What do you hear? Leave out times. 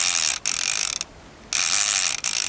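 Fishing reel ratcheting in stop-start runs.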